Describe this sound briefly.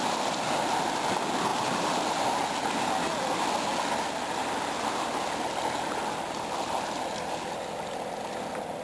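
Small waves washing and splashing steadily onto a stony shore.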